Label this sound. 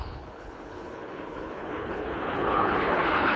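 jet aircraft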